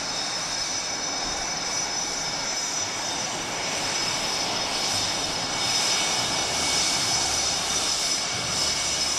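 Aircraft engine running: a steady high whine over a rushing noise, getting louder around the middle and easing toward the end.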